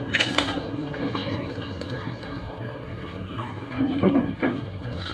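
Crunching bites of crispy prawn crackers (keropok), with loud sharp crunches about three quarters of half a second in, and a short low sound about four seconds in.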